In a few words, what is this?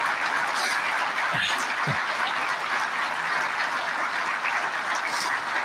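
applause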